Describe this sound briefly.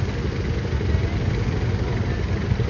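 Motorcycle engines idling in stopped traffic.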